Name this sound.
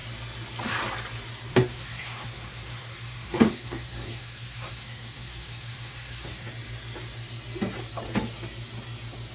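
water tap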